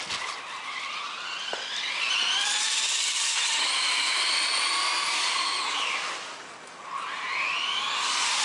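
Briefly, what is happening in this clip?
Electric motor and drivetrain of a radio-controlled car whining through about five runs.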